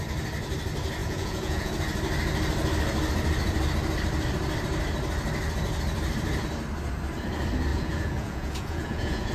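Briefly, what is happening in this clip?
Class 450 'Thumper' diesel-electric multiple unit heard from the cab on the move: the English Electric 4SRKT diesel engine runs with a deep, steady drone, under the wheels clicking over the rails.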